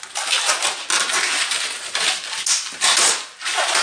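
Inflated latex 260 modeling balloons squeaking and rubbing under the fingers as they are twisted: a run of short, irregular squeaks, the loudest a little after two and a half seconds in.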